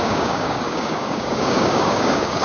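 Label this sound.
ocean waves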